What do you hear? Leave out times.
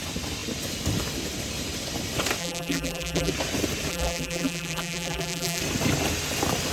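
Jeep Wrangler's V6 running at low crawling speed as it picks its way over loose rocks, with tyres crunching gravel and stones knocking and clattering under the wheels.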